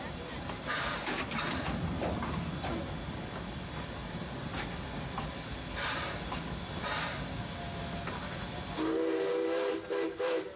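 Propane-fired steam locomotive running, with a steady hiss of steam and brief louder bursts every second or two. Near the end its steam whistle sounds a chord of several notes: one longer blast, then two short ones.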